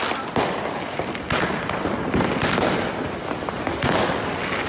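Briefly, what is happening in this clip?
Fireworks and firecrackers going off: about seven sharp bangs at irregular intervals over a continuous crackling.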